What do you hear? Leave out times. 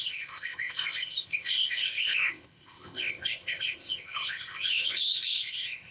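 Caged red-whiskered bulbuls singing: quick chattering, warbling phrases one after another with only brief pauses.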